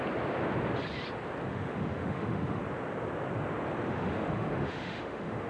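Wind blowing hard across the microphone in a blizzard, a steady rushing noise, with two short higher hisses about half a second in and near the end.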